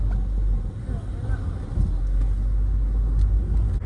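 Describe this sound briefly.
Steady low rumble of a car driving, heard inside the cabin.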